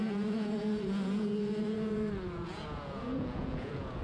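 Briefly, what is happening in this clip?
Several small two-stroke youth motocross bikes racing, their engines rising and falling in pitch over and over as the riders open and close the throttle through the track.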